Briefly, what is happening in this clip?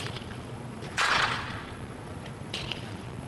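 Softball bat striking pitched balls in batting practice.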